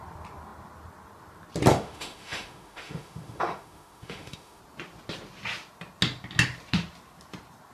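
Black plastic dog bowl stand handled and set down on a wooden table, then a ceramic plate laid on top of it: a string of knocks and clicks, the sharpest about one and a half seconds in and again near the end.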